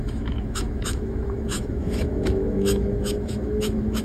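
Felt-tip marker drawing short strokes on paper, a faint scratch with each stroke, about three a second.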